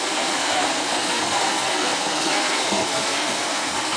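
Fountain jet spraying and falling into a shallow pool, a steady rush of water.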